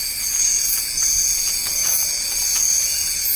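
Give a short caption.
Steady night chorus of crickets and other insects, several high-pitched trills held at once. A few short rustles or footsteps in undergrowth break through it.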